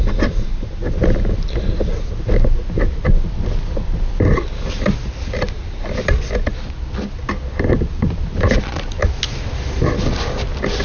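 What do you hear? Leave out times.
Pliers working fine wire around a metal umbrella rib: irregular clicks and short scrapes of metal on metal, with rustling of the umbrella's canopy fabric.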